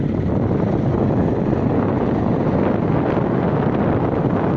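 Loud, steady wind buffeting on the microphone of a camera carried on a moving motorbike, with the running noise of the ride underneath.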